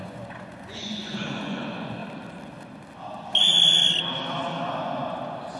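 A short, shrill whistle blast about three and a half seconds in, sounding the end of the first period of a wrestling bout, over faint hall noise.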